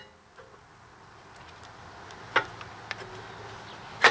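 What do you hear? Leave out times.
Four sharp metallic clinks and knocks of a brake caliper being handled and fitted over new pads onto its carrier at a rear disc brake.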